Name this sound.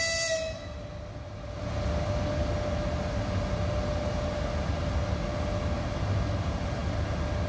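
locomotive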